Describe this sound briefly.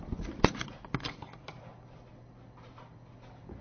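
A kitten bumping and brushing against the webcam.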